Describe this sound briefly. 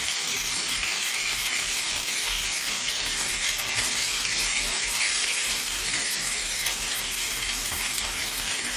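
Slices of Spam sizzling in a dry frying pan, frying in their own fat with no oil added.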